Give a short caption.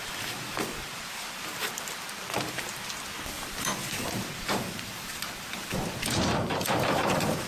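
Steel rebar rods clanking and knocking against one another and the wooden trailer deck as they are pulled from the pile, in an irregular string of hits with a few short ringing metallic clinks. A ratchet strap is handled along the way.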